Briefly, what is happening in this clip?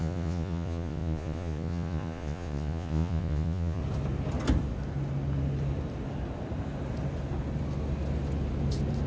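Steady low rumble and hum of an underground metro station.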